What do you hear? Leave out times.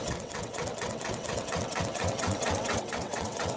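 Engine of a miniature Lanz Bulldog model tractor running with a rapid, even firing beat.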